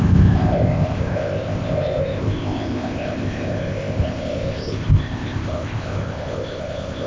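A bird calling over and over from the trees, each call a short low note that falls in pitch, repeated about every second and a half, over a steady low rumble. A single sharp knock sounds a little past halfway.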